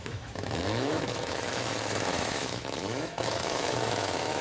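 Rally car engine revving as the car pulls away, its pitch climbing three times over a steady low running note.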